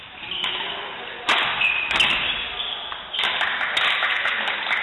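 Badminton doubles rally: several sharp racket hits on the shuttlecock, with short high squeaks of shoes on the court floor between them, echoing in the hall.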